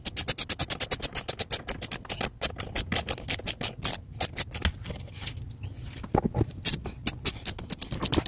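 A ratchet clicking rapidly as glove-box T15 Torx bolts are driven in: one long run of quick, even clicks, a pause of about two seconds, then a second run near the end.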